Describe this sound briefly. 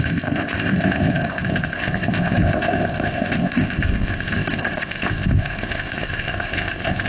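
Underwater coral-reef soundscape: a dense crackle of small snaps and clicks.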